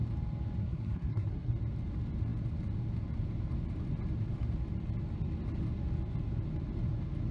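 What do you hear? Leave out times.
Cabin noise of a Boeing 777-300ER from a window seat beside its GE90-115B engine as the jet rolls along the ground: a loud, steady rumble with a thin steady whine over it.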